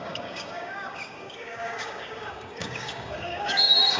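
Volleyball rally in a large indoor hall: several sharp strikes of the ball over a steady murmur of crowd voices, with the crowd getting louder near the end.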